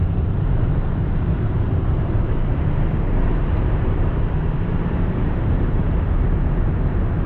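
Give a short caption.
Steady road traffic noise.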